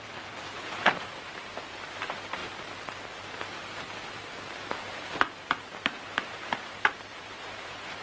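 Steady hiss of an old film soundtrack. Over it come sharp slaps of flatbread dough being worked by hand: one about a second in, then a run of six about three a second near the end.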